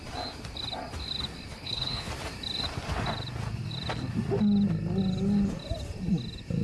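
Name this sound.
lion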